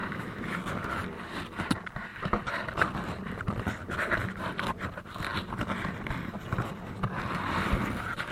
'playing' fallen trees below chasseline - KODAMA session
Improvisation on contact-microphoned falled trees below the village of Chasseline, France - during KODAMA residency August 2009